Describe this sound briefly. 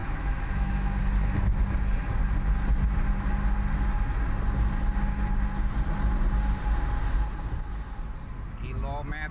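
Steady road and engine noise heard from inside a car's cabin while cruising at highway speed, a continuous low drone.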